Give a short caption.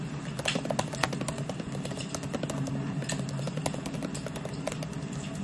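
Fingers typing on a laptop keyboard: a steady run of quick, soft key clicks.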